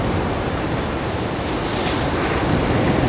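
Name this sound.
ocean surf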